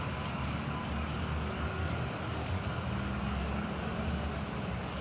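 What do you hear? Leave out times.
Steady rain hiss over busy city traffic: car engines running and tyres on wet roads.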